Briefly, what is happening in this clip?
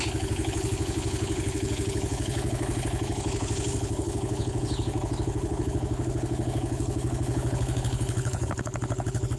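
ATV engine idling steadily.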